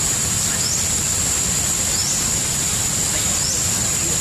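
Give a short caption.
Forest ambience: a steady high-pitched insect drone.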